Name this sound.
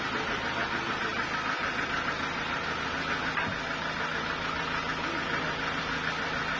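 sawmill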